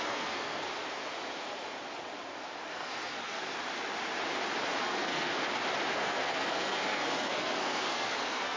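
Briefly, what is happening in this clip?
Sea surf breaking on a pebble beach.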